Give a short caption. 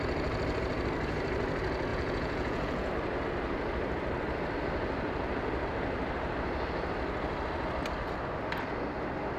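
Vehicle engines running steadily at idle.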